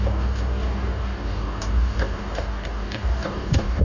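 Light clicks and ticks of small metal parts being handled as the muffler cover is screwed back onto a Mitsubishi TL33 brush cutter engine, with two heavier thumps near the end.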